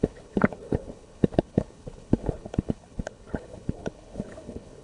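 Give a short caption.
Muffled underwater sound from water moving in a seagrass bed, heard through the camera.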